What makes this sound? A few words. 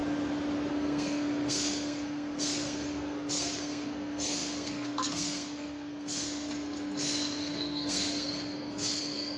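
metal clanking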